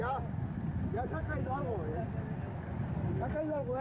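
Indistinct voices talking in three short spells, near the start, about one and a half seconds in and near the end, over a loud, steady low rumble.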